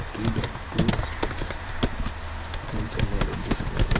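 Computer keyboard typing: irregular keystrokes, a few a second, as a command line is entered.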